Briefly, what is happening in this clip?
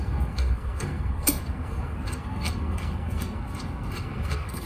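Irregular metallic clicks and taps of hand tools and small engine parts being handled on a metal workbench, with a few sharper knocks, over a low steady hum.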